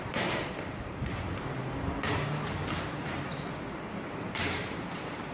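A padded paper mailing envelope being torn open and a cardboard box pulled out and handled: rustling with several short tearing and scraping noises, the loudest about half a second in and again about four and a half seconds in.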